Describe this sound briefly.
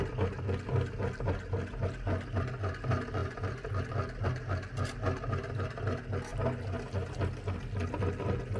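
Meat grinder running steadily with a fast, even pulse and a low hum, pushing jelly out through its plate.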